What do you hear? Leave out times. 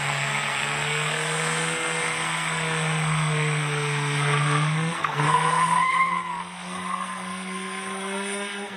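A vehicle's engine droning steadily while driving.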